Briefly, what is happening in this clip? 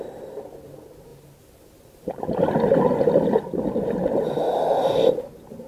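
Scuba regulator exhaust bubbles heard underwater.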